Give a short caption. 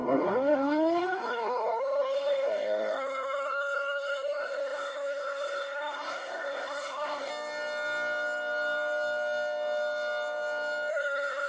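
Federal Signal 3T22 outdoor warning siren winding up.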